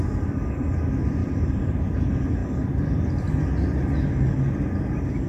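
Steady low outdoor background rumble with no distinct events.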